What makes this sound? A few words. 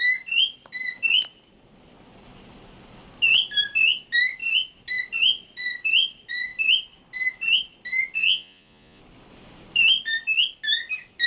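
cockatiel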